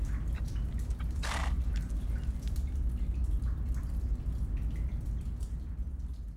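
Cave soundscape of water dripping into a pool, with scattered small drips over a steady low rumble. Two louder splashes come just after the start and about one and a half seconds in. The whole sound fades away near the end.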